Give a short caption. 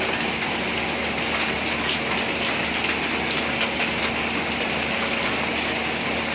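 Heavy rain falling steadily, with scattered drops ticking sharply close by. A faint steady hum and a faint tone pulsing at an even pace run under the rain.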